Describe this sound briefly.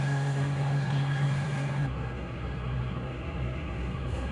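A fire engine's engine and pump running with a steady hum.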